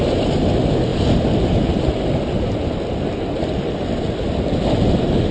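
Steady wind buffeting the microphone, a low rumble that swells and eases slightly, over ocean surf.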